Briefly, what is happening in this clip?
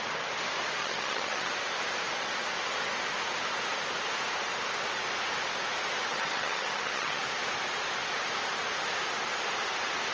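Waterfall: a loud, steady, even rush of falling water.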